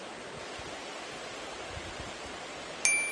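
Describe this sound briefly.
Steady rushing outdoor noise.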